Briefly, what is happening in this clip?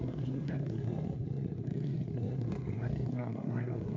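Racing vehicle engines on a dirt track. One accelerates hard.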